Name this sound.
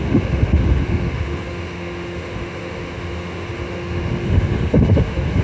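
wind noise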